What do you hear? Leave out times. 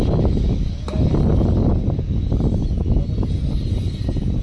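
Indistinct voices over a steady low rumble of outdoor noise.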